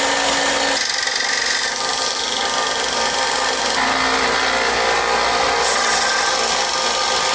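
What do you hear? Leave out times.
A 1x30 belt sander running while a high-speed steel lathe tool bit is ground against its belt, together with a shop vacuum running. The sound is loud and steady, with a constant hum, and shifts abruptly in character a few times.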